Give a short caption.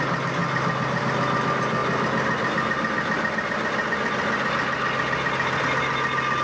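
Peterbilt semi-truck diesel engines idling steadily.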